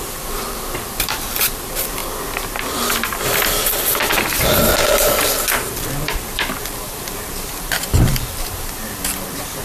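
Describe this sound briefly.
A large sheet of paper rustling and crinkling as it is handled and moved about, with many sharp crackles that come in louder spells.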